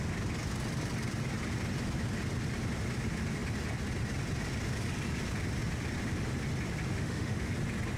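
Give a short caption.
Motorbike engine running steadily with road noise, heard from on board the moving bike.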